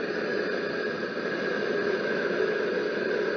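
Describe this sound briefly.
Gas torch burner firing into a small firebrick mini forge, a loud, steady rushing noise.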